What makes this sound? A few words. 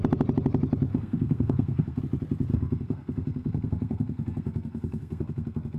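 motorcycle exhaust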